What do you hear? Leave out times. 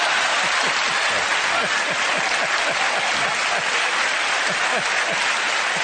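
Studio audience applauding, starting suddenly and holding steady.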